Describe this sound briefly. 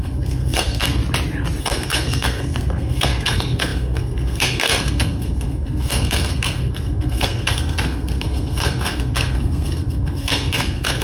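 A deck of tarot cards shuffled by hand, the cards sliding and tapping against each other in a steady run of soft clicks.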